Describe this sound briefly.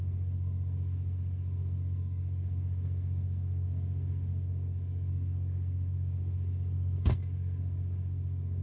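Steady low engine drone running evenly.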